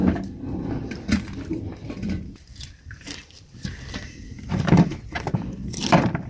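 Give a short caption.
A knife cutting and snapping florets off a raw cauliflower head, with irregular crisp cracks and taps as pieces break off and drop into a plastic bowl.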